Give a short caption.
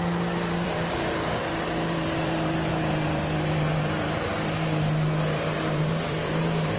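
Engine of a modified John Deere Classic Super Stock pulling tractor held at full throttle under heavy load while it drags a weight-transfer sled. The note stays high and steady throughout, dipping slightly a couple of times.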